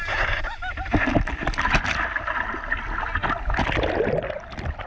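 Sea water rushing and splashing in shallow surf, with many sharp clicks and knocks close to the action camera's microphone. A man's voice laughs in short repeated bursts during the first second.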